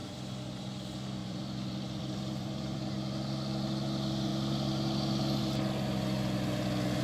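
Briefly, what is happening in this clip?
Heavy tractor-trailer truck's diesel engine running steadily at a constant pitch, growing louder as the truck approaches.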